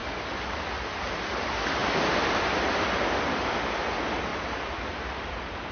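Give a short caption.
Sea surf breaking and washing up a sandy beach in four surges.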